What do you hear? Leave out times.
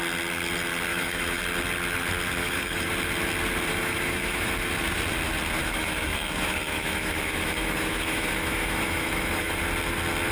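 Motorcycle engine heard from the rider's own bike while cruising, with wind and road noise on the microphone.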